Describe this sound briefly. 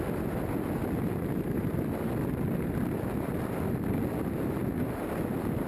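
Loud, steady wind rush buffeting the microphone of a camera riding on top of a radio-controlled electric ducted-fan jet in low, fast flight.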